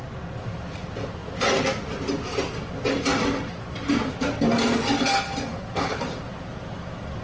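Pots and pans clattering in a kitchen, a run of metal knocks and clanks as a pan is got out and handled, over a steady low hum.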